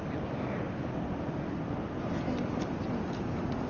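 Steady low rumble of wind buffeting the camcorder microphone, with a few faint ticks in the second half.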